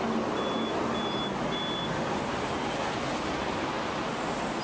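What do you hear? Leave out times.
Hong Kong double-decker tram running, with a steady rumble and rattle of wheels on rails heard from on board.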